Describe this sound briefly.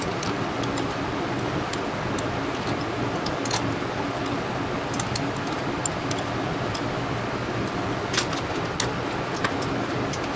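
Steady hum of a TIG welding setup, with scattered light clicks and clinks as steel lever parts are handled and fitted in a vise.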